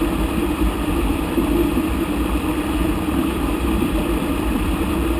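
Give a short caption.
Steady, muffled rushing of river water.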